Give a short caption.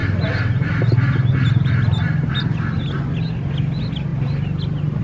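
A group of ducklings peeping constantly in high, short calls.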